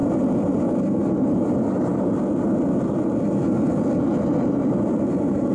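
Homemade furnace built from a spin-dryer casing running hot, its blower forcing air into the flame: a steady, even roar that does not change.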